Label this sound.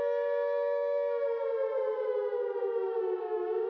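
siren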